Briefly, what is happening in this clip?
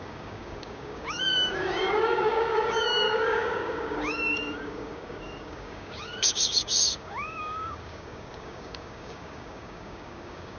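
Young kittens meowing loudly and repeatedly: about eight high, rising mews spread through.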